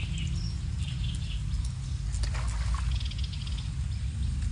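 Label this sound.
wind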